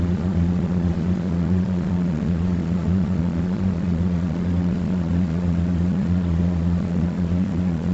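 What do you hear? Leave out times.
A steady low hum holding one unchanging tone over a faint rumble.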